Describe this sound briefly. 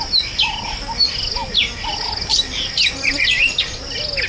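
Bush ambience: insects trilling steadily at a high pitch while birds give many short, quick chirps.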